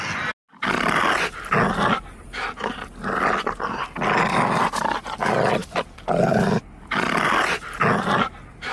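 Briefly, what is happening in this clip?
Mallard ducklings peeping in a busy stream of short, high, arched chirps.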